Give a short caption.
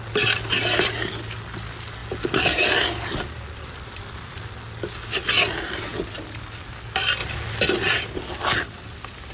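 Raw parboiled brown rice being stirred into frying meat and seasonings in a pot.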